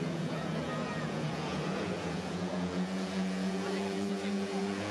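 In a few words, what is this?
motorcycle engine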